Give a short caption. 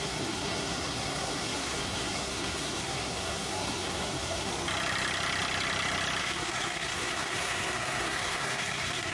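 Massey Ferguson 240 tractor's three-cylinder diesel running steadily while driving a wheat thresher through its PTO shaft.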